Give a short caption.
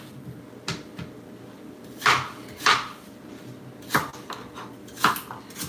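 Kitchen knife dicing an apple on a plastic cutting board.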